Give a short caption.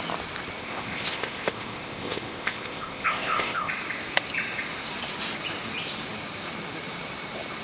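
Forest ambience: a steady high-pitched insect drone.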